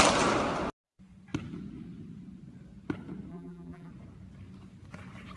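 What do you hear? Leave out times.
Cricket bat striking the ball again and again.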